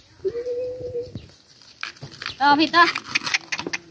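A dog whining once, a steady held note of just under a second, while fresh bamboo shoots are peeled by hand, their husks crackling and tearing.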